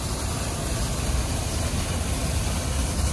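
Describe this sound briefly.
WashTec EasyWash rollover car wash in its brush cycle: the gantry travels along the car with its side and top brushes spinning against the wet bodywork, giving a steady rumble and hiss of machinery and spraying water.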